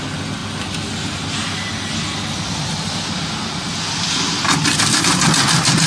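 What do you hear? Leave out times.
SH30 electric vegetable cutting machine running with a steady motor hum.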